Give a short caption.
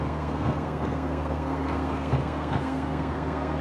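Truck-mounted concrete mixer pump running steadily while pumping concrete: a loud, even engine drone with a low hum and no break.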